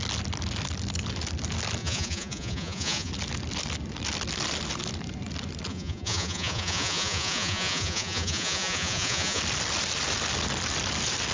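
Thin plastic carrier bag crinkling and rustling as it is handled and gripped, with a crackling sound that grows louder in the second half.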